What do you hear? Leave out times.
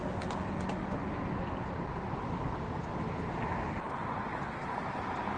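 Steady freeway traffic noise on wet pavement: tyre hiss and running engines, over a steady low engine hum.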